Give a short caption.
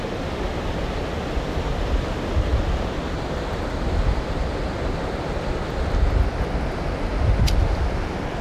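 Steady rush of water pouring through a dam spillway, with wind buffeting the microphone now and then.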